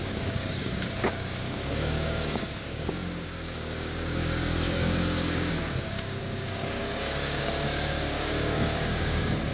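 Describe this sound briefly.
Polaris Ranger side-by-side engine running and revving under load, its pitch rising and falling, as the tyres churn and splash through mud and wet ground.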